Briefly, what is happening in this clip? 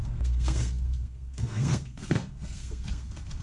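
A cardboard box being opened and its crumpled kraft packing paper rustled and pulled about by hand.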